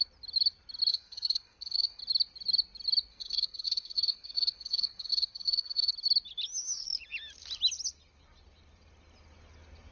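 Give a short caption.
Small songbirds singing: varied chirping phrases and a short trill.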